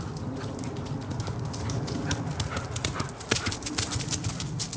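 Hoofbeats of a grey pony cantering on grass, growing louder as it passes close by about two-thirds of the way in, over a steady low rumble.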